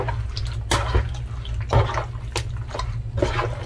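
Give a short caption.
Hands squishing raw chicken pieces through a wet marinade of tomato sauce and curry spices in a large plastic bowl: irregular wet squelches with frequent sharp clicks.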